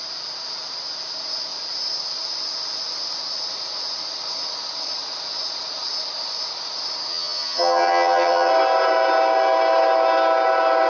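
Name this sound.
train horn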